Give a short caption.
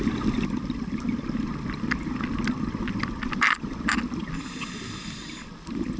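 Scuba diver breathing through a regulator, heard underwater.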